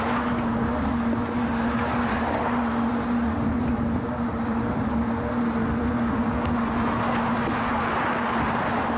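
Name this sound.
car traffic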